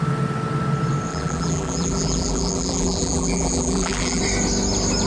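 Insects chirping, starting about a second in: a high, even pulsing trill of about six or seven pulses a second, with a second series of short repeated chirps beneath it, over a steady low hum.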